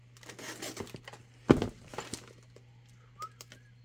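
Small cardboard box being slit open with a folding knife: scattered scraping and rustling of the blade through packing tape and cardboard, with one sharp knock a little under halfway in.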